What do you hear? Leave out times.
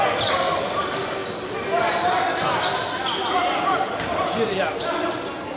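Basketball being dribbled and bounced on a hardwood court during live play, echoing in a large sports hall, with voices calling and shouting over it.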